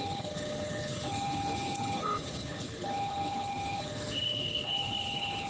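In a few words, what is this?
level crossing alarm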